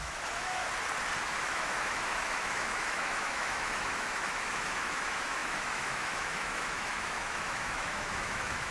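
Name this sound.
applause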